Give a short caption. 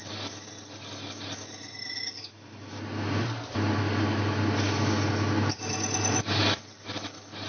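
Boxford lathe motor spinning up and running at low speed while a parting-off tool cuts into the turning workpiece, a steady low hum under a thin high-pitched squeal from the cut.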